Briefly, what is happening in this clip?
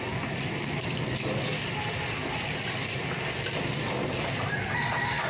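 Tap water runs and splashes into a stainless steel sink while an ink-soaked foam pad is rinsed and squeezed by hand.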